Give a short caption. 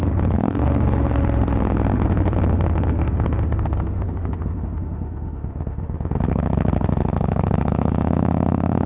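Harley-Davidson Forty-Eight's air-cooled 1200 cc V-twin running loud through Vance and Hines pipes while riding.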